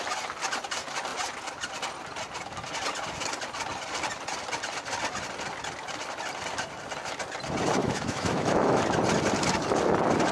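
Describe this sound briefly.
Motorcycle coasting downhill over a rough stone lane: a noisy rush of tyre and wind noise with rattling knocks from the bumpy surface.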